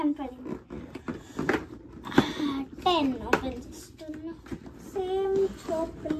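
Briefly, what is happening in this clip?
A young girl talking, with a few sharp clicks from her fingers working the cardboard doors of a chocolate advent calendar.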